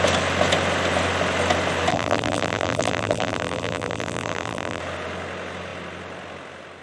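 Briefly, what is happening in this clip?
Diesel engines of a skid-steer loader and a farm tractor running steadily while the skid steer lifts and dumps a bucket of corn silage into a mixer wagon.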